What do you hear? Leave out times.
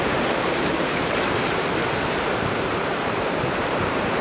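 Steady rushing noise of wind and waves, swelling a little now and then.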